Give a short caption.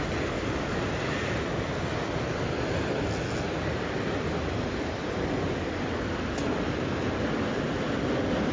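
Ocean surf washing against the rocks below a sea cliff, a steady wash that swells and ebbs, with wind rumbling on the microphone.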